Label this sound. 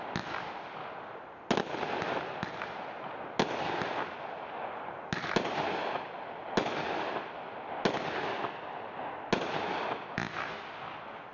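fireworks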